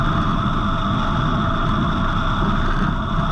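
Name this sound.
airplane engine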